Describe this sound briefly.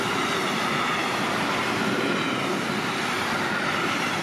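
Trains passing on an electrified main line.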